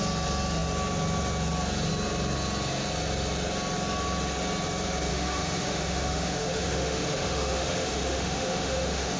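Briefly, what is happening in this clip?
Keihan electric train at the station platform.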